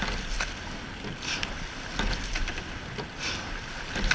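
Eight-oared racing shell under way at race pace: oars clunking in the oarlocks and blades catching the water in a steady rhythm, about one stroke every two seconds, over the rush of water along the hull.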